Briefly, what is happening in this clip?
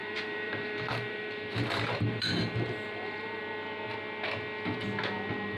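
Steady electrical mains hum, from the homemade spot welder's AC transformer, with scattered knocks and clanks of a claw hammer and steel plate being handled on the workbench.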